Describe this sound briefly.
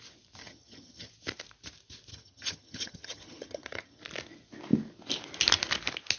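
Gloved hands rubbing, scratching and crinkling over a bare foot and ankle.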